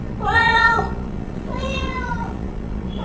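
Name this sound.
cat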